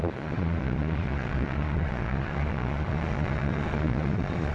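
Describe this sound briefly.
Jet engines of a Boeing 787-8 airliner running loud and steady at close range.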